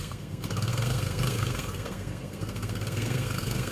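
Small underbone motorcycle engine idling, swelling slightly about a second in and again near three seconds.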